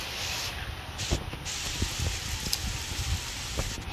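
Wind noise on the microphone, a low uneven rumble with a light hiss, broken by a few soft knocks, four or so, from the camera being handled or the puppy moving about.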